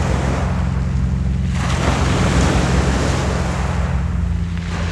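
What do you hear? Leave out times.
Small waves breaking and washing up a pebble beach, swelling and fading in about three surges, over a steady low rumble of wind on the microphone.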